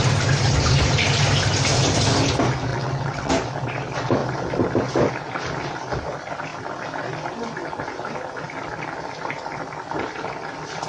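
Kitchen tap running into a sink, shut off about two and a half seconds in, followed by a few short knocks and clinks.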